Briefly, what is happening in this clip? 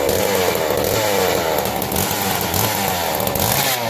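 McCulloch CP125 single-cylinder two-stroke chainsaw engine running with no bar or chain fitted, its carburettor's idle circuit freshly cleaned out so it keeps running on its own.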